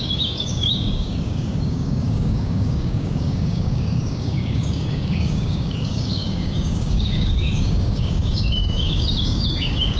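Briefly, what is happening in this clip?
Small birds chirping and singing over a steady low background noise.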